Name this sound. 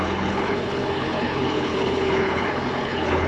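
excavator engine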